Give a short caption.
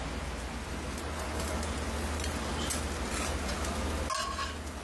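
Metal saucepan of simmering sauce being handled.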